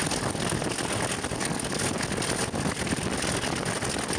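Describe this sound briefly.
English Electric Class 37 diesel locomotive, with its V12 12CSVT engine, running steadily under power at line speed. It is heard from just behind the loco, mixed with rushing air and rail noise.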